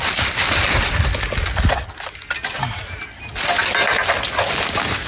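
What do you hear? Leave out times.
Plastic carrier bag rustling and crinkling, with feet crunching on dry twigs and leaf litter, as litter is picked up and dropped into the bag.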